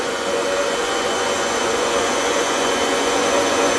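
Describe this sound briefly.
Canister vacuum cleaner running steadily while its upholstery nozzle is worked over a fabric sofa.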